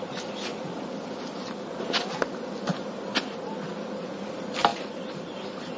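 Insects buzzing steadily, with a thin high-pitched whine above the buzz. A few sharp brief clicks and rustles come through, about two, three and a half and five seconds in.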